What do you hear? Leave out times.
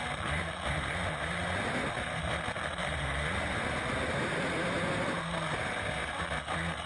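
HPI WR8 Flux 1/8-scale brushless electric RC rally car driving, heard from on board: a motor and gear whine that rises and falls over and over with the throttle, over a steady rush of tyre and road noise.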